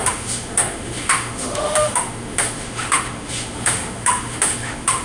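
Table tennis rally: a plastic ball clicking off paddles and the table, about two hits a second, over a low steady hum.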